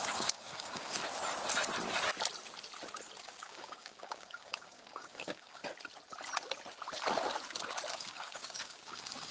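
A pack of West Siberian Laika dogs moving about on rough, grassy ground: scattered rustles and footfalls with brief dog noises, and no sustained barking.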